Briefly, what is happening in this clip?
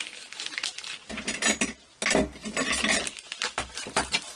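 Hands handling the papers of a handmade junk journal: paper rustling with many light clicks and clinks as a tucked paper pocket is worked open.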